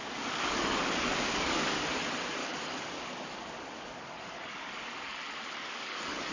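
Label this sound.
ocean waves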